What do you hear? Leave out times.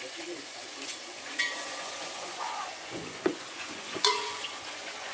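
A hand rubbing and scraping inside a metal cooking pot over a steady hiss.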